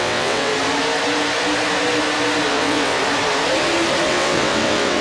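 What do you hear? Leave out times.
Pro stock pulling truck's engine revving hard.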